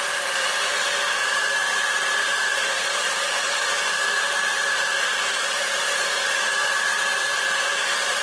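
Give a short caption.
Black & Decker heat gun blowing steadily: rushing hot air over a steady high whine from its fan.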